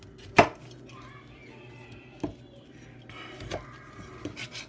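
A chef's knife cutting small pears on a cutting board: one sharp knock of the blade on the board about half a second in, then a few lighter knocks, with soft slicing and scraping in between.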